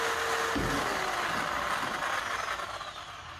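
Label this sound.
electric drill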